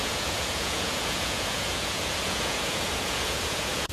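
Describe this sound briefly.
Waterfall: the steady, even rush of water falling down a rock face.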